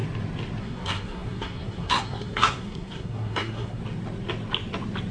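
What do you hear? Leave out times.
A person biting into and chewing crispy batter-fried breadfruit.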